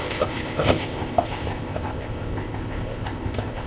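Fried arbi and potato pieces being pushed with a spatula from a nonstick pan onto a plate: faint soft scrapes with a few light clicks as the pieces drop.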